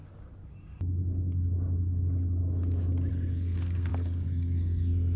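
Small gas outboard motor on a fishing kayak idling with a steady low hum, which starts abruptly about half a second in over a quieter, even background. A few light clicks come through over the hum.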